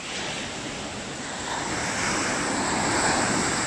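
Ocean surf washing up over a black pebble beach: the wave swells from about half a second in to a peak around three seconds, then eases off.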